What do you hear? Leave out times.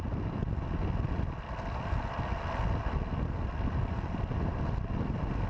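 Wind buffeting the microphone of a bicycle-mounted camera at riding speed, a loud steady rumble mixed with the hum of tyres on the asphalt.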